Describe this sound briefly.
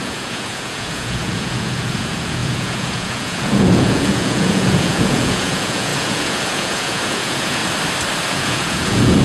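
Thunderstorm: rain falling steadily, with two long rolls of thunder.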